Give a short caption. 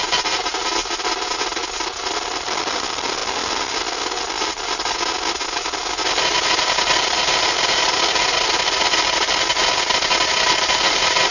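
Granular grain cloud from the grainstretch~ Max/MSP external: a drum loop held almost in place at zero playback speed and smeared into a dense, buzzing, hissy texture with steady ringing tones.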